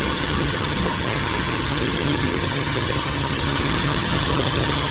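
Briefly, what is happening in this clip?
Kubota M6040SU tractor's diesel engine running steadily at a distance while cultivating a flooded rice paddy, its note rising and falling slightly as it works.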